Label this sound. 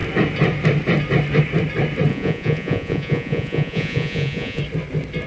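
steam locomotive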